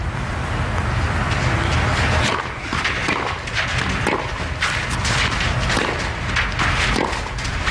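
Tennis rally: a serve about two and a half seconds in, then a series of sharp racket strikes on the ball, with bounces and footfalls between them, over a steady low background of crowd noise.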